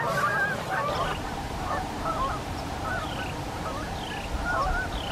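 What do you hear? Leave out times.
A chorus of waterfowl calls from a large flock.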